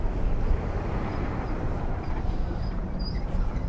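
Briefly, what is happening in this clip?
Ford E-Series van driving past close by.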